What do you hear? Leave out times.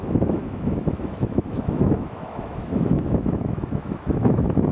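Wind buffeting the camcorder's microphone in uneven gusts.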